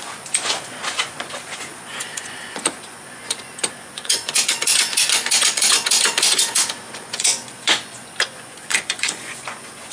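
Hand ratchet wrench clicking: a quick run of rapid clicks lasting about two and a half seconds near the middle, with scattered single clicks and tool knocks on metal before and after.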